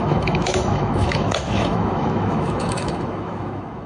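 Snap-lock plastic lid pressed onto a glass food container and its latches clicked shut: a series of sharp clicks and snaps, the loudest right at the start and about one and a half seconds in, with a couple more near the end.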